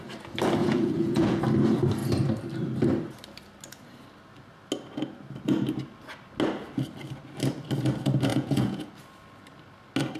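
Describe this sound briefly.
Hands and a screwdriver working on a circuit board: a string of small sharp clicks and taps with a few stretches of rubbing and scraping, as the screws are taken out and the mini PCIe LoRa concentrator card is lifted off the board.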